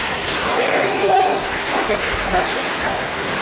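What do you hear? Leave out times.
Water running steadily into a bathtub from the tap, an even rush of water throughout.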